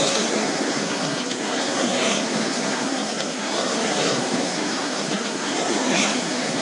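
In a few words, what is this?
rowing machine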